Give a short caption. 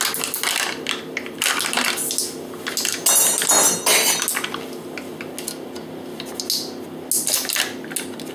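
Plastic tub lids and foil seals on crème fraîche and cream cheese tubs being pried off and peeled back, making irregular runs of crackling and clicking over a steady low hum.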